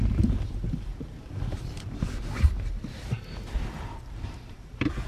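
Irregular light knocks, clicks and rustling of hands and tools working under a car's dashboard, over a low rumble of handling noise, with a couple of sharper knocks near the end.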